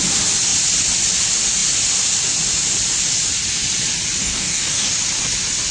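Coil roofing nail making machinery running: a steady loud hiss over a low rumble.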